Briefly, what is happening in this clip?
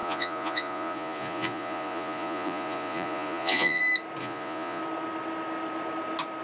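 Dell J727N 2700 W UPS being worked from its front panel while its output is switched on. Button presses give short beeps.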